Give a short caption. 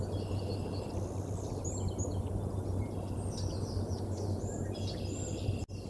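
Wind rumbling on an outdoor nest-camera microphone, over a steady low hum, while small songbirds chirp and twitter in the background.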